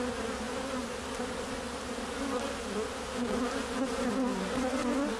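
Loud buzzing of many honeybees flying around an opened hive, the drone wavering in pitch as single bees pass close by. The bees are not agitated, just milling about looking for their entrance after the hive was rearranged.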